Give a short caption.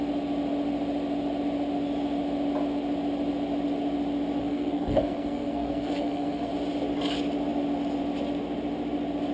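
Steady electrical hum from a TIG welding setup while 4130 chromoly steel tube is tack welded.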